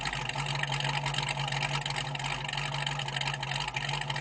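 1967 Shelby Mustang's V8 idling steadily through its tailpipes, an even, unchanging note.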